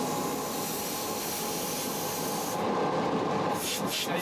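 Running noise heard inside the cab of the Sécheron T9 electric locomotive as it rolls slowly along the track: a steady rumble and rubbing, with a few short bursts of hissing near the end.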